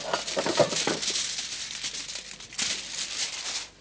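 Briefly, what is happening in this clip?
Aluminium foil crinkling and crackling as it is crumpled and pressed down over a dish.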